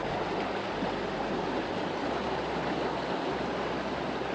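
Steady rush of a small river's flowing water.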